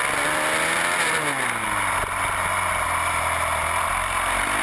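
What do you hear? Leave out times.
Onboard sound of a supermoto racing motorcycle's engine at racing pace.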